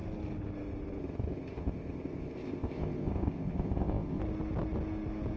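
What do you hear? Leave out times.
Aprilia SR 125 two-stroke scooter engine with a 172 cc Malossi kit, running on an old worn drive belt that slips.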